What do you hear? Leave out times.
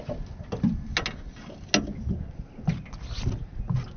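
A run of knocks, thumps and clicks as a landing net is brought aboard a small boat and a freshly caught flathead flaps on the carpeted deck while it is handled and unhooked.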